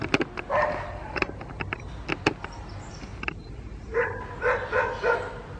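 Dogs barking: a scatter of short, sharp barks in the first two and a half seconds, then a quick run of about four barks around four seconds in.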